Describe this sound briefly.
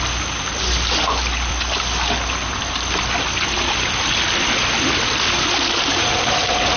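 Running water with footsteps splashing through a shallow river, and scattered faint animal calls.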